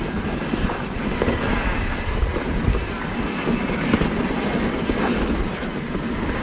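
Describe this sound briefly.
Mountain bike riding fast down dirt singletrack: wind buffeting the microphone over the tyres rolling on dirt. Small knocks and rattles come from the bike as it goes over bumps.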